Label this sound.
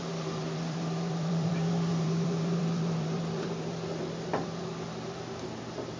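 pipe organ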